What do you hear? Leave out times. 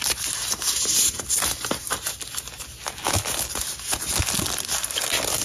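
Plastic shrink-wrap being torn and peeled off a Blu-ray mediabook case: faint, irregular crinkling and crackling.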